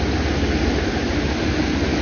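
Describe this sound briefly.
Steady rushing of a flowing stream's water, an even hiss without breaks.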